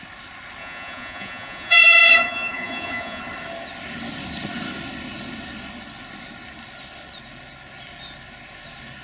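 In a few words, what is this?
train horn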